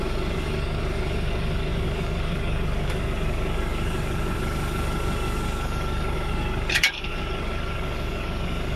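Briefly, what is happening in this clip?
Tractor engine running steadily while it drives a rotary hay tedder turning cut hay.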